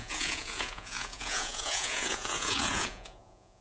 Slow Ripping Of Some Paper 3
Slow ripping sound of some paper.
tear, paper, tearing, ripping, slow, rip